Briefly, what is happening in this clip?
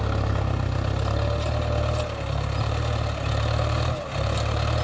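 Mahindra Arjun 605 DI tractor's diesel engine running steadily as it pulls a tine cultivator through the soil.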